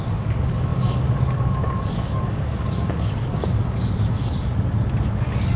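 Homemade remote-control wheelbarrow's drive motor running with a steady low rumble as it creeps across the lawn, while a bird chirps repeatedly in short high calls.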